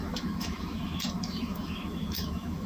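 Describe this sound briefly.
Steel fork clinking against a stainless steel plate.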